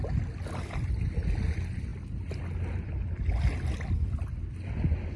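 Wind rumbling on the microphone, with faint water noise and a few soft clicks.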